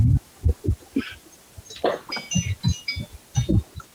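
Near-quiet pause on a video call, broken by faint, irregular low thuds and a few brief muffled sounds.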